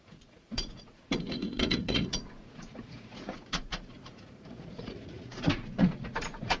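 Metal clanks and sharp clicks as the breech of a Chieftain tank's 120 mm gun is loaded and worked by hand, ahead of firing. The clicks come irregularly, with a cluster of the loudest ones near the end.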